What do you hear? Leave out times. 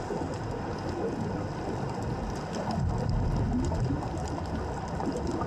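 Underwater reef ambience picked up by a stationary GoPro in its housing: a steady crackle of small clicks over a low rumble of moving water.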